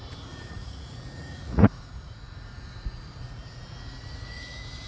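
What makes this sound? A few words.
RC plane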